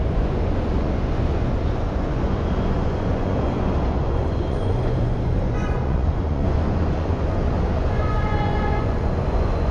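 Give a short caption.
Steady rumble of wind on the microphone and road noise from a bicycle riding through city traffic.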